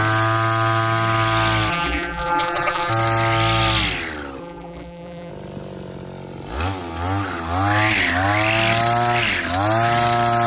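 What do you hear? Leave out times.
Petrol brush cutter with a trimmer head cutting grass.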